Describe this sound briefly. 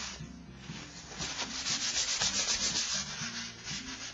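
A wad of paper towel rubbed briskly back and forth over a sketchbook page, blotting and lifting wet acrylic ink, a scratchy rubbing in quick repeated strokes.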